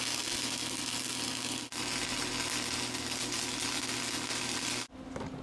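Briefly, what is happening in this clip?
Flux-core wire-feed welder arc crackling steadily as a bead is run on steel hull plate, over a steady low hum.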